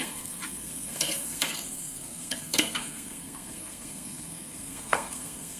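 Diced tempe sizzling in a hot wok during a stir-fry, with a steady hiss throughout. A spatula scrapes and clinks against the pan every second or so, the loudest strike about two and a half seconds in.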